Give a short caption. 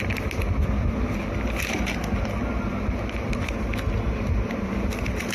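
Clear plastic packaging crinkling and rustling as sunglasses are handled and unwrapped.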